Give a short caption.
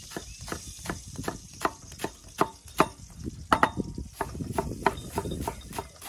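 Chef's knife chopping a shallot on a wooden chopping board.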